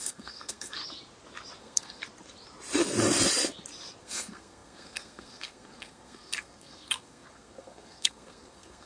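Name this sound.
slurping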